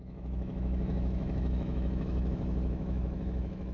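A steady, loud low rumble with a droning hum, fading in at the start.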